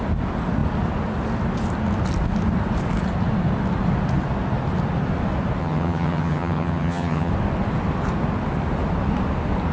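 Steady low rumble of outdoor city noise, with no distinct events standing out.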